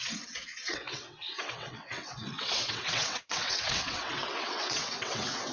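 Close rustling and handling noises at the altar microphone, uneven and crackly, ending in a dull thump as a large white cloth is lifted over the altar.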